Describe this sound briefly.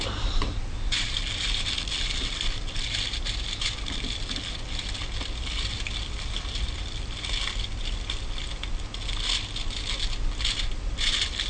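Aluminium foil crinkling and crackling as hands fold and crimp a foil packet shut, coming in irregular bursts of handling.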